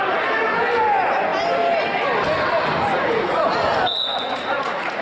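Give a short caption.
Spectators' voices shouting and chattering in a gymnasium.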